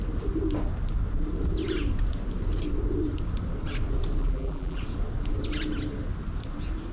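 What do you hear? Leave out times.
Pigeons cooing in repeated low, rolling phrases, with short high chirps from small birds scattered over them.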